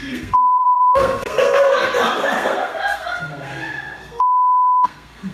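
Two censor bleeps, each a steady high beep about half a second long, some four seconds apart, with laughter and talk between them.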